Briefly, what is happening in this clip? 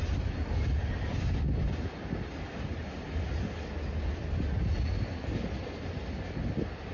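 Union Pacific local freight train, a diesel locomotive hauling boxcars, rolling by: a continuous low rumble of engine and steel wheels on rail that swells and eases, with occasional wheel squeal.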